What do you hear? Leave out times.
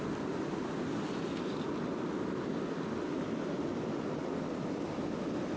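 A river rushing steadily, a constant wash of flowing water.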